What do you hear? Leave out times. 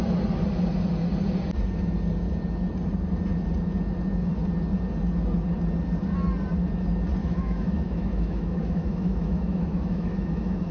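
Steady cabin noise of an Airbus A320 taxiing after landing.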